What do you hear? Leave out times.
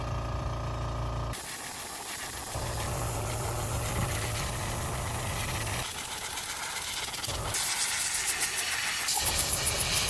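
Airbrush spraying paint: a steady hiss of compressed air through the nozzle, in short stretches that start and stop abruptly.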